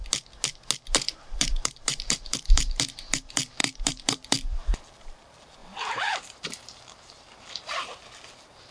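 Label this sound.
hammer on tent stake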